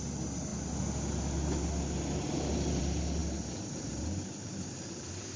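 Heavy dump truck's diesel engine running low as the truck drives past on a dirt haul road. It is loudest about two to three seconds in, then fades away about four seconds in, leaving a weaker steady low hum.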